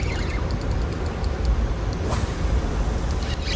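Steady low rumble of water and machinery below a hydroelectric dam, with a single sharp click about two seconds in and faint high chirping near the end.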